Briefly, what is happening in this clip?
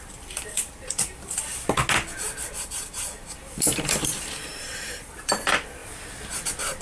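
Masking tape being handled: strips pressed and rubbed down onto paper, with soft rubbing and small ticks and four sharp clicks spread through.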